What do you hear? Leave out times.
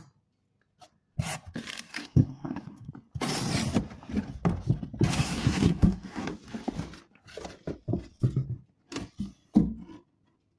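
Cardboard box and paper being handled: rustling, scraping and tearing.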